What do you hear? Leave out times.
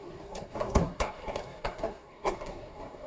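Metal mesh grease filter being pushed and clicked back into the underside of a stainless steel cooker hood: a series of sharp metallic clicks and clatters.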